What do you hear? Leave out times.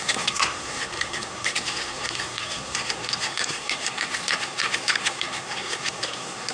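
Small socket ratchet clicking in short strokes as it runs down the nuts that hold the air filter housing and carburetor on a Honda GX31 engine. Faint clicks of the nuts and parts being handled come first.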